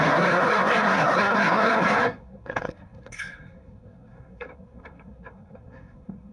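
A power tool grinding out an undersized bolt hole in the car's metal bracket, running steadily with a wavering pitch, then stopping abruptly about two seconds in. A knock and a ringing metal clink follow, then a few light taps.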